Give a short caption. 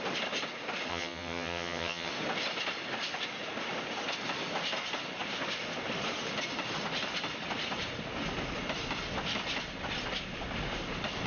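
Diesel freight locomotive approaching, its engine growing steadily louder.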